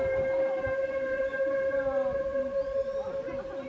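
Korean bamboo transverse flute holding one long steady note, which fades out near the end.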